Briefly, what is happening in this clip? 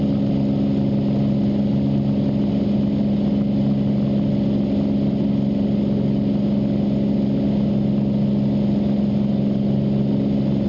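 Cessna 206's six-cylinder piston engine and propeller running at high power during the departure climb, heard from inside the cabin as a loud, steady drone.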